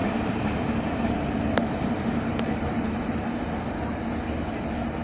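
Passenger train coaches rolling along the track with a steady rumble and hum, with two sharp clicks about one and a half and two and a half seconds in.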